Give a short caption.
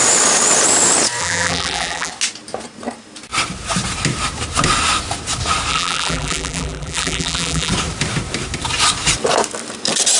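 A wood lathe spinning a wooden blank while a hole saw cuts into it, in several spliced stretches.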